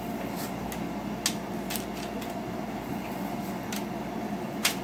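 A spoon dropping a mound of sticky no-bake oatmeal cookie mixture onto a wax-paper-lined cookie sheet: about five faint clicks and light taps over a steady low room hum.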